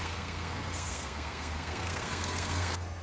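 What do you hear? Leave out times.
Heavy diesel engine of earthmoving machinery working, its deep note rising and falling with load under a loud rush of noise.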